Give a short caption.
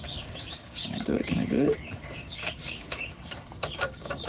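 A few short wordless vocal sounds of effort, with a few light metallic clicks, as the oil drain plug is worked out of the oil pan by hand.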